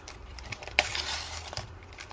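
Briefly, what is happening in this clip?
Foil trading-card pack crinkling and tearing as it is opened, with the cards inside riffled and clicked through by hand.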